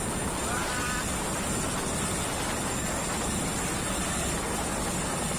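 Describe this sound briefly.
Boeing CH-47 Chinook tandem-rotor helicopter lifting off at close range: loud, steady rotor and engine noise with a constant high whine, and rotor wash buffeting the microphone.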